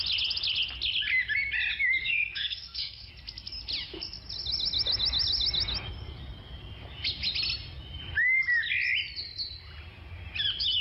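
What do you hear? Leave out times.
Several birds chirping and calling: short rising and falling notes, quick trills and runs of rapid repeated notes.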